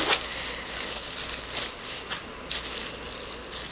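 Thin plastic garbage-bag sheeting of a homemade kite crinkling in short spurts as it is handled and turned over.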